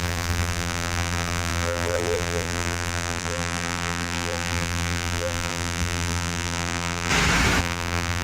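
A road vehicle passing out of sight, its noise swelling to a peak about three and a half seconds in and then fading away.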